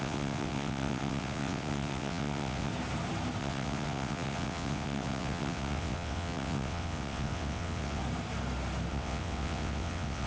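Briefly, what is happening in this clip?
A 5.7-litre LS1 V8 with a G5X4 camshaft runs on a chassis dyno through long-tube headers, with the dyno's cooling fan blowing.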